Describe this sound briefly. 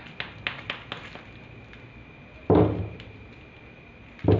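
Balls of reformed gym chalk being handled and set down on a stone surface: three low thuds as they land, with a quick run of light taps between the first two.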